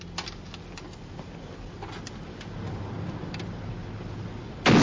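A vehicle engine runs low and steady with a few light clicks, then near the end comes a sudden, very loud blast as an M202 FLASH four-tube rocket launcher fires.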